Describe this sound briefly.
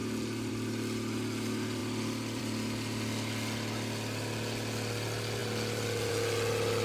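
Case IH 1255 tractor's diesel engine running hard under full load as it drags a tractor-pulling sled, a steady heavy drone.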